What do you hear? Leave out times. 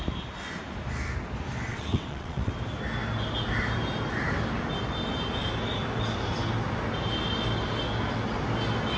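Station ambience of a Hyundai Rotem metro train moving at walking pace: a steady low hum with faint high tones.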